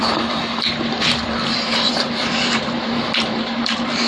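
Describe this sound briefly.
Eating by hand: wet chewing and lip-smacking, with fingers mixing rice on an aluminium plate and sharp clicks now and then, over a steady low hum.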